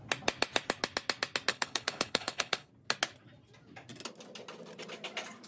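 Ball end of a glass cutter tapping rapidly against a scored sheet of glass, a fast even run of sharp clicks, about ten a second for some two and a half seconds, then two more taps. Tapping like this opens the score line so the cut piece breaks away cleanly.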